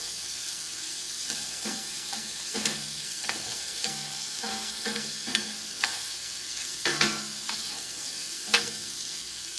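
Diced chicken thigh pieces sizzling in hot oil in a frying pan. A spatula scrapes and knocks against the pan every second or two as the pieces are turned, with the loudest strokes near the end.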